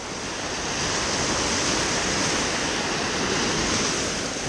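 Small waves breaking and washing up a sandy beach: a steady rush of surf that builds about a second in.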